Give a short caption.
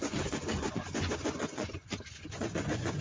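A Suzuki Alto's rear brake drum being worked by hand onto the hub over new brake shoes, metal rubbing and scraping in rapid strokes. It comes in several spells with short pauses between them.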